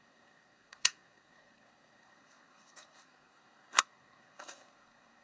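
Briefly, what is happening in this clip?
Restored 1880s cast-iron mortise lock being worked by hand: its spring latch bolt is pushed in and snaps back out with sharp metallic clicks.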